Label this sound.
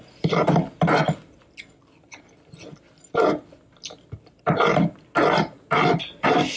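chewing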